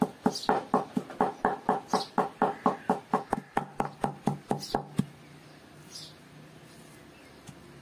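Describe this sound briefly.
Cleaver finely mincing fresh herbs on a wooden cutting board.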